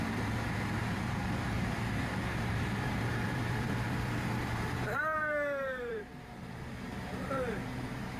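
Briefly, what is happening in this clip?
Coach engine and road noise heard from inside the cab while the bus runs at highway speed. The engine's low hum shifts in pitch as it pulls and eases.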